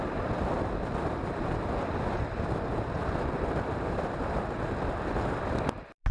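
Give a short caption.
Passenger train running at speed, with wind rushing over the microphone held at the window.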